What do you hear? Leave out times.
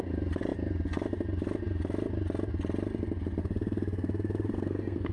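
A few clicks and clatter.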